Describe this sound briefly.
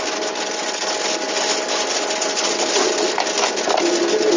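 Rain pattering steadily on a metal shop roof, faint, with a few light knocks.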